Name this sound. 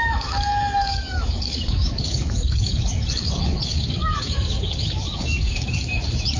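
rooster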